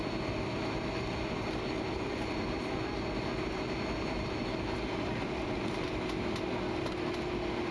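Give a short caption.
Cabin noise of a Boeing 737-800 on final approach and landing: the CFM56 jet engines and airflow make a steady, loud roar with a steady low hum and faint high whines that come and go.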